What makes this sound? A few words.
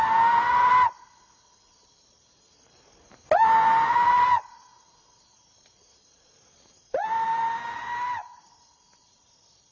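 Bigfoot call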